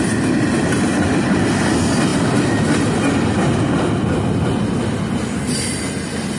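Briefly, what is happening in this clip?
Double-stack intermodal freight cars rolling past on curved track: a steady rumble of wheels on rail with some wheel squeal and rail clicks.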